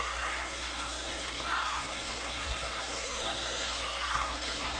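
Corded electric dog-grooming clippers running with a steady buzzing hum as they shave the short coat on an Airedale terrier's chest.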